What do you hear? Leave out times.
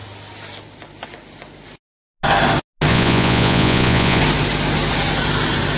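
Sound-system line noise: a faint hiss.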